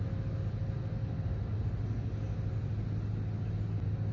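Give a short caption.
Steady low engine rumble, even in level throughout.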